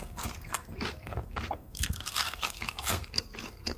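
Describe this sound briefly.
Crunchy fried chicken being bitten and chewed close to the microphone: irregular loud crunches amid a steady crackle of chewing.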